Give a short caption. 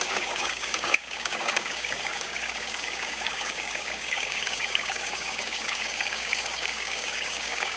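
Water running steadily down a six-inch recirculating cleanup sluice, splashing and trickling over its ribbed matting.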